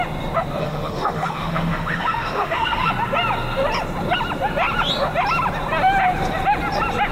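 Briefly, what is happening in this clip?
A pack of coyotes yipping and howling together, many short calls rising and falling in pitch and overlapping throughout.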